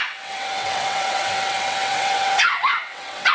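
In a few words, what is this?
hair dryer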